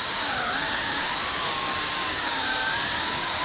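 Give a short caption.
3.5-inch cinewhoop FPV drone's motors and propellers whining, the pitch wavering up and down with the throttle.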